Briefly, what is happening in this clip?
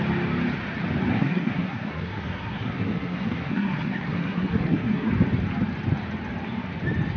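City street ambience.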